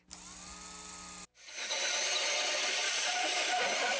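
Panasonic 15.6-volt cordless drill driving a large hole saw through plywood, starting about two seconds in: a steady, loud cutting noise with the motor's whine under it, the drill working under heavy load.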